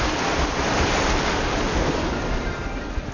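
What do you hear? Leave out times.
Water rushing and splashing along the hull of a sailing yacht under way, with wind on the microphone.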